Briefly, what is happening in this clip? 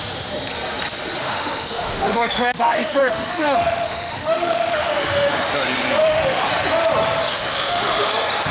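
Basketball game sound in a large echoing gym: a basketball bouncing on the hardwood court amid voices from players and spectators, with no break in the noise.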